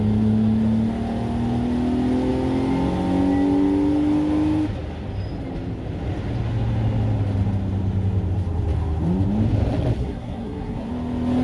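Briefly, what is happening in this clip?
Race car engine heard from inside the stripped cabin while lapping a circuit. The revs climb steadily through several long pulls and fall off between them, with quick rises after some of the drops.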